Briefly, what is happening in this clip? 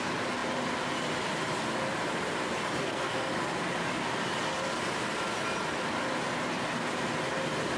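1902 Robey cross-compound steam engine running steadily: a continuous even mechanical hum and hiss with no distinct beat.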